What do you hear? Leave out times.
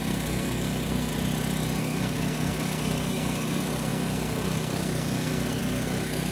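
An engine idling steadily, an even hum that holds the same pitch and level throughout.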